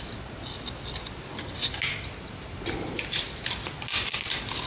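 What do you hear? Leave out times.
Handling noise: printed circuit boards, small motors and plastic ribbon cables clicking and rustling as they are shuffled in the hands.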